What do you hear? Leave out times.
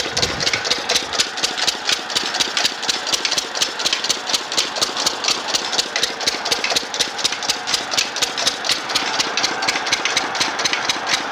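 Single-cylinder stationary diesel engine with twin flywheels running steadily at idle, an even beat of firing strokes.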